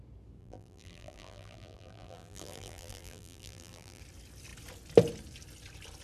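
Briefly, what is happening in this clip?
Kitchen tap running into a stainless-steel sink, on and off, as things are rinsed.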